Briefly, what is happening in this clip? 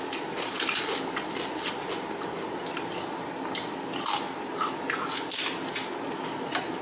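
Close-miked crunching and chewing of XXtra Flamin Hot Doritos tortilla chips: sharp crisp bites and crackles at irregular intervals.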